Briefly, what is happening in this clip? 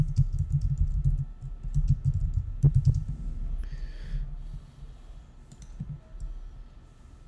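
Computer keyboard typing in two runs of keystrokes.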